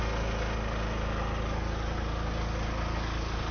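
Small engine running steadily at a constant speed, with no change in pitch or level.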